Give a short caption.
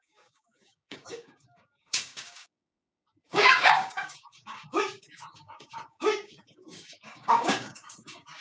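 Pit bull puppy barking and scuffling as she leaps at and tugs on a bite toy.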